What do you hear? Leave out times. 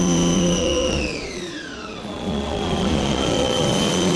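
Giraffe Tools Grandfalls electric pressure washer running with a steady motor whine and hum while its wand sprays water.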